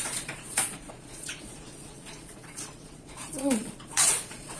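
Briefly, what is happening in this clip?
Close-miked eating sounds: chewing, wet lip smacks and fork clicks on the bowls.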